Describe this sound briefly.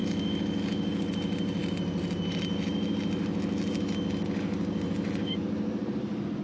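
An engine runs steadily, with a high steady whine over it in two stretches while the broken bracket under the vehicle is being cut.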